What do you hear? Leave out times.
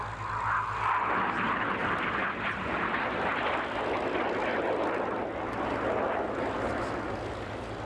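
Jet noise of a Red Arrows BAE Hawk T1, its Adour turbofan heard as the aircraft flies past trailing display smoke.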